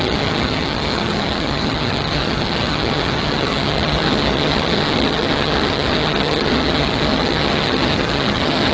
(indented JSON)
{
  "title": "梅石村, Nangan Township - sound of the waves",
  "date": "2014-10-14 15:04:00",
  "description": "sound of the waves, small village",
  "latitude": "26.15",
  "longitude": "119.94",
  "altitude": "92",
  "timezone": "Asia/Taipei"
}